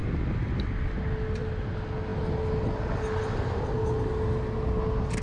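Street traffic noise: a low rumble with a vehicle's engine drone holding one steady tone from about a second in, and a short sharp click near the end.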